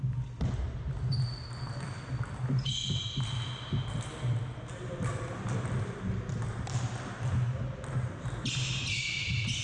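Sports-hall background with no play at the table: scattered sharp clicks and bounces of table tennis balls, a few high squeaks of sneakers on the wooden floor about two and a half seconds in and again near the end, and faint voices over a steady low hum.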